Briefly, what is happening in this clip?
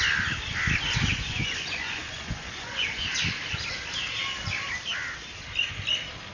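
Crows cawing over a busy chorus of chirping birds, with calls following one another without a break.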